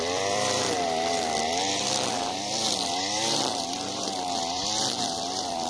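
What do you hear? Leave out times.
Alpina Star 55DP petrol brushcutter's two-stroke engine running at high revs.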